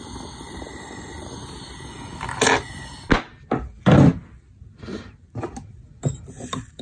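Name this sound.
torch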